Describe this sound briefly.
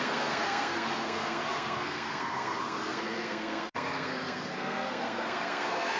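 Several stock car engines running hard around a dirt oval, their pitches rising and falling as cars pass.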